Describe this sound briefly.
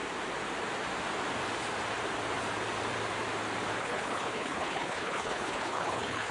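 Shallow, rocky stream flowing: a steady, unbroken rush of water.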